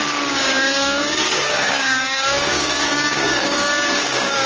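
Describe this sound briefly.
Nitro glow-engined Outrage Velocity radio-controlled helicopter in aerobatic flight: the engine and rotor whine keep rising and falling in pitch as the model swoops and climbs.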